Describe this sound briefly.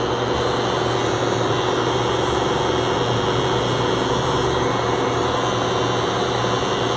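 Gold cordless hair clipper running with a steady buzz as it fades the short hair at the side of the head.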